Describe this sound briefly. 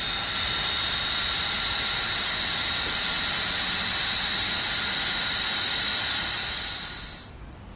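Jet engine spooling up.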